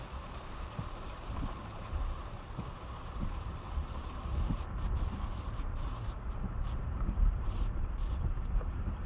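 A car driving through heavy rain, heard from inside the cabin: a steady low road rumble from tyres on the wet road, with a hiss of rain on the windshield and roof.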